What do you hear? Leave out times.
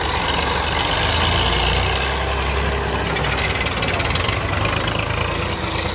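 Farm tractor's diesel engine running steadily: a continuous low rumble with a rough hiss above it.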